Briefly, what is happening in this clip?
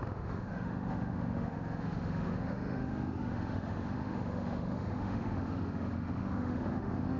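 Yamaha XT660Z Ténéré's 660 cc single-cylinder engine running as the bike rides along, its pitch shifting as it speeds up and changes gear, with wind rush on the microphone.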